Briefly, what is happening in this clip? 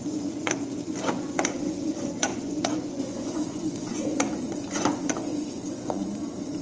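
Chopped onion and green herbs sizzling in hot oil in a nonstick saucepan while a wooden spatula stirs them, its strokes knocking and scraping on the pan many times. A steady low hum runs underneath.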